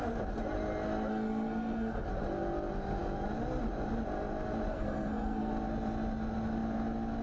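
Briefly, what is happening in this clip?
Rally car engine heard from inside the cockpit, revving hard and repeatedly climbing in pitch and dropping back through gear changes.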